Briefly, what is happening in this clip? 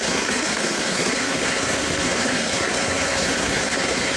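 A 2001 Citroën 2.0-litre HDi 90 hp four-cylinder turbodiesel cold-starting.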